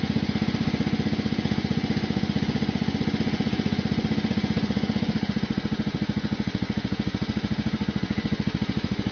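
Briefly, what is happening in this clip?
Honda GXV160 single-cylinder overhead-valve engine on a Honda HRD536 lawn mower running steadily, freshly rebuilt with a new crankshaft and running well.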